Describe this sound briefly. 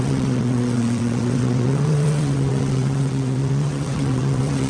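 Jet ski engine running at cruising speed over a hiss of water and wind, its pitch holding steady.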